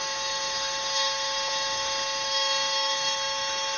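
Steady electrical whine of several held tones from shop equipment, with one light click about one and a half seconds in; the air die grinder is not running.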